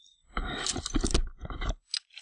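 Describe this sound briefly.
A galvanized metal chicken feeder being handled and carried.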